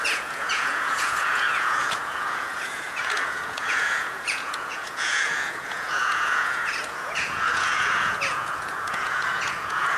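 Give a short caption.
A large flock of crows cawing, many birds calling over one another without a break.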